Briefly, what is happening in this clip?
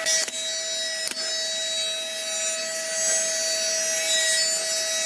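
Pneumatic nail gun firing now and then into pine boards, a sharp snap each time, mixed with wooden boards being handled and knocked together. A steady hum runs underneath.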